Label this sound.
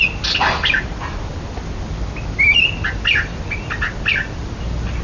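bulbul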